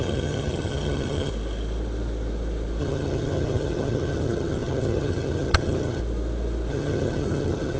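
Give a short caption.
Genie S-40 boom lift's engine running steadily while the boom raises the basket.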